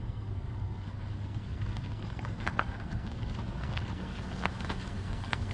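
A sedan driving slowly over a gravel lot toward the microphone: a steady low engine hum, with the tyres crunching and popping loose gravel, the crackles coming thick from about halfway in as the car pulls close.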